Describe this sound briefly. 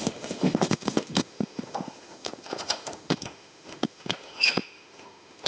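Irregular clicks, knocks and rubbing close to the microphone, typical of a phone camera being handled and moved around.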